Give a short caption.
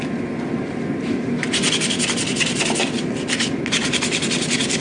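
Gas forge with an electric blower running with a steady rushing noise and hum.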